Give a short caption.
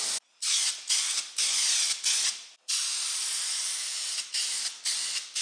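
Gravity-feed paint spray gun spraying.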